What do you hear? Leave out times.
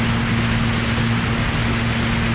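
Cessna 182's piston engine and propeller running steadily in cruise, a constant low drone under heavy rushing airflow noise.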